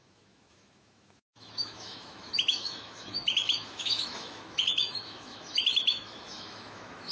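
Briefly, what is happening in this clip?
European goldfinches calling.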